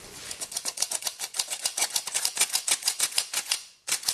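Mesh sieve being shaken over a glass bowl to sift cake flour, giving a fast, even ticking of about nine strokes a second, with a short break near the end.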